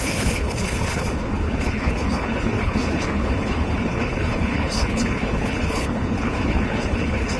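Steady road and engine rumble inside a moving car's cabin, picked up by the camera's built-in microphone. A higher hiss rises over it at the start and again near the end.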